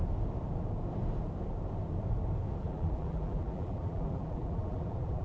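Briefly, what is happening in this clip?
Steady low rumble of road and engine noise inside a car cabin cruising at highway speed.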